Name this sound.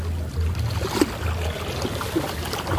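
waves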